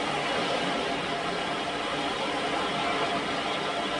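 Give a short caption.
Ocean drum.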